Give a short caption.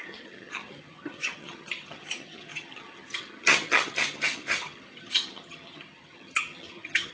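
Wet sucking and slurping as snails cooked in coconut milk are sucked out of their shells, with mouth smacks and clicks.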